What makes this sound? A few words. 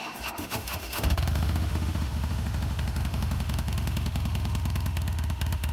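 motorcycle engine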